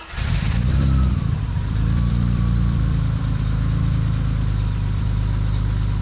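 BMW E30's MegaSquirt-managed engine starting up. It revs briefly about half a second in, then settles into a steady idle.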